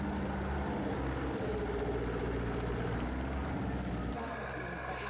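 Farm tractor diesel engine running, a steady low drone; about four and a half seconds in it changes abruptly to another tractor's engine.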